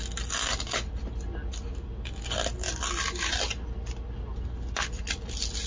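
Paper seal being scratched at and torn off the mouth of a plastic glitter jar, in a few short rasping rips, with a sharp click about four and a half seconds in.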